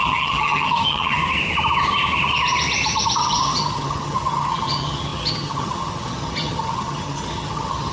Shuishang Ln., Puli Township 桃米里 - Birds singing
In the woods, birds sound
Zoom H2n MS+XY